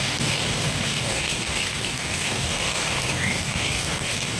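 Light rain pattering and dripping on wet forest leaves: a steady hiss with scattered sharp drop ticks.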